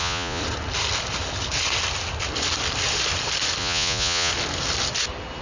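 Irregular rustling noise that swells in short surges about once a second, then stops abruptly a little after four and a half seconds in.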